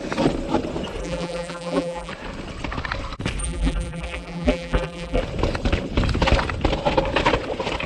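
2020 Norco Sight mountain bike descending a rocky dirt trail: tyres rolling over rock and dirt while the frame and drivetrain rattle, with a stream of irregular knocks as the wheels strike rocks.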